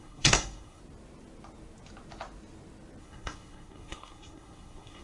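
A few scattered keystrokes on a computer keyboard, the first and loudest about half a second in, over a faint steady background hiss.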